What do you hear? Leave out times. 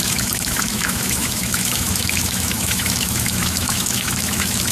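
Water from a watering-can fountain spout falling in thin streams into a shallow clear party tray: a steady trickling splash with fine droplet patter. A low steady hum runs beneath it.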